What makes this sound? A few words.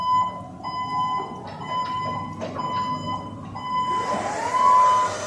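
reach truck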